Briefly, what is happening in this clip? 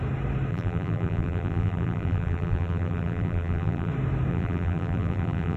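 Bucket truck's engine running steadily, a constant low hum with no change in pitch.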